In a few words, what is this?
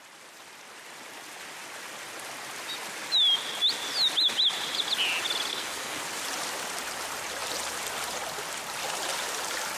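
stream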